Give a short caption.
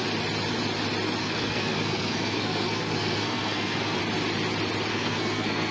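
Diesel engines of an FRM-85F railway formation rehabilitation machine running steadily, with a constant low hum, as the machine moves slowly past.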